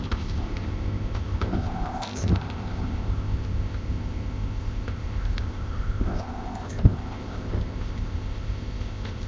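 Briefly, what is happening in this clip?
A parked vehicle's engine idling: a steady hum over a low rumble.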